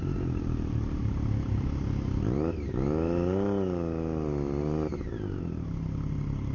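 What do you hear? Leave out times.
Motorcycle engines running at low speed.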